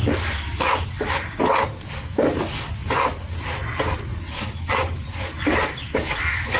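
Wooden spatula stirring and scraping grated coconut and sugar around a frying pan, in repeated short irregular strokes about two a second.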